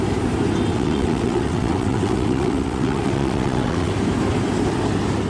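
Tractor-mounted combine harvester running steadily while threshing paddy rice: a constant, loud mechanical noise of engine and threshing machinery, heaviest in the low range.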